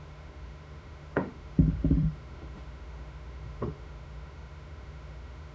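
Glass teapot being handled after filling: a sharp click about a second in, then a short clatter of two or three glass knocks, and one faint click about three and a half seconds in.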